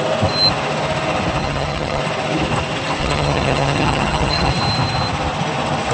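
An engine on a fishing boat running steadily at a low idle, a constant low hum.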